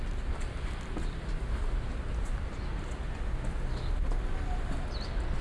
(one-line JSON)
{"title": "Cuenca, Cuenca, España - #SoundwalkingCuenca 2015-11-27 A soundwalk through the San Antón quarter, Cuenca, Spain", "date": "2015-11-27 12:54:00", "description": "A soundwalk through the San Antón quarter in the city of Cuenca, Spain.\nLuhd binaural microphones -> Sony PCM-D100", "latitude": "40.08", "longitude": "-2.14", "altitude": "937", "timezone": "Europe/Madrid"}